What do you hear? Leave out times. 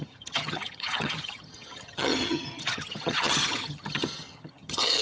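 Rowboat under oars: water splashing and churning in irregular bursts.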